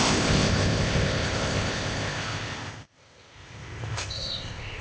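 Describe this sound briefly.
A car drives through deep flood water at a ford.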